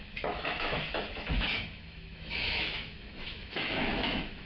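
Old bricks knocking and scraping as they are handled and set down into a small trash can: a run of clunks and a rasping scrape, with the sharpest clunk about four seconds in.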